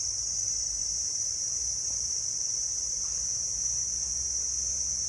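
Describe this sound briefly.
Insect chorus in a mangrove forest: one steady, unbroken high-pitched drone, with a low rumble underneath.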